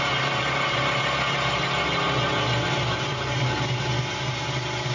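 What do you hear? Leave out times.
Metal lathe running steadily with a truck wheel rim spinning in it while a cutting tool turns the rim: a constant motor hum under a ringing, tonal machining whine.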